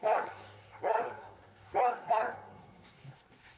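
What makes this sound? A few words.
dog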